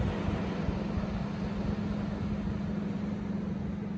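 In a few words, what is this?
ocean waves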